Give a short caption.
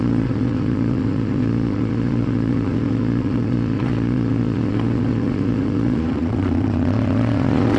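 Yamaha XTZ 750 Super Ténéré's parallel-twin engine running under way on a trail.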